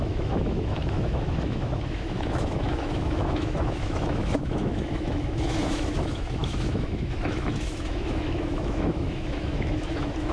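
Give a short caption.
Wind buffeting the camera microphone on a Commencal Meta TR 29 mountain bike descending a dirt singletrack. Under the wind, the tyres rumble and the bike rattles over the rough ground, with scattered short knocks.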